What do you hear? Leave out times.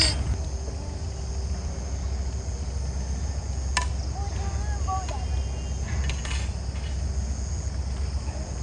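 Steady chirring of crickets or other insects, with a few sharp clinks of metal utensils on plates and dishes, and brief snatches of voices.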